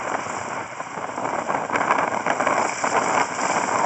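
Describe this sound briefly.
Water splashing and churning close up as a swimmer's front crawl strokes pass: arms entering the water and legs kicking, in an uneven run of splashes.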